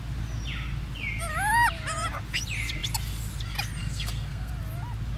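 Golden snub-nosed monkeys calling: a series of short, chirping calls that waver up and down in pitch, the loudest about one and a half seconds in and a quick run of smaller calls near the end, over a steady low hum.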